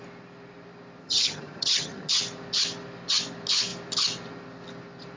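A grooming brush stroked quickly through a dog's long, silky tail hair: seven short, hissy brush strokes, about two a second.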